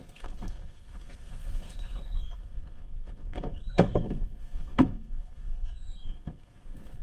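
Rope being hauled in by hand over the side of a small open boat to bring up a pot, with several knocks against the hull, the loudest about four and five seconds in. Under it runs a steady low noise of wind and choppy water.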